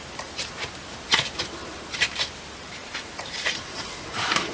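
Pages of a craft paper pad being handled and turned, with soft paper rustles and a few light taps.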